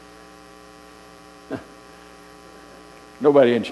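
Steady electrical mains hum through the sound system, with one short click about halfway through. A man's voice starts speaking near the end.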